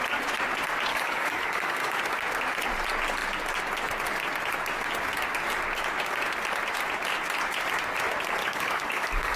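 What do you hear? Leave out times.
Concert audience applauding: a steady, dense clatter of many hands clapping, with a few sharper, louder claps standing out from nearby.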